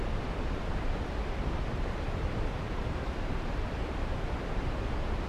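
Waterfall: a steady, even rush of falling water with a heavy low rumble.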